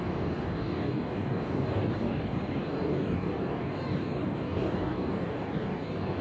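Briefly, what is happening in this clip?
Steady rushing ambience of a large, crowded prayer hall: ceiling fans running and a big seated congregation, with no distinct voices.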